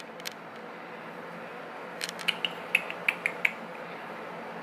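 Phone keyboard clicking as a text message is typed: a few taps near the start, then a quick run of about eight sharp clicks in a second and a half, over a steady low hum.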